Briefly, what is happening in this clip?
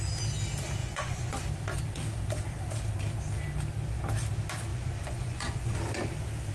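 Whole spices (cumin seeds, cinnamon sticks, bay leaves and cardamom) sizzling in hot oil in a frying pan, stirred with a wooden spatula: the tempering stage of jeera rice. Frequent sharp pops and clicks over a steady low hum.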